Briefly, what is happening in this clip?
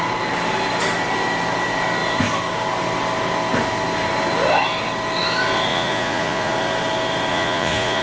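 Haas ST-40 CNC lathe running with its spindle turning, a steady machine whine made of several held tones.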